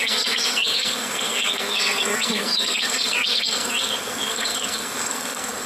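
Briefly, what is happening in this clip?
Flies buzzing steadily around a roadkill carcass, with repeated bouts of high, rapid chirping; the chirping bouts are the loudest sounds.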